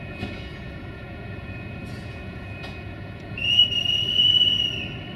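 A Sulzer-engined 060-DA (LDE2100) diesel locomotive shunting, its engine a steady hum. Just before the end a loud, high, steady whistle sounds for about a second and a half.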